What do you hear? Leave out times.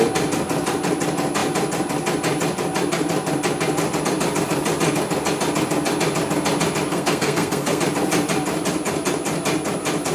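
CNY computerized embroidery machine stitching a design: a fast, steady run of needle strokes while the embroidery arm steps the hoop around.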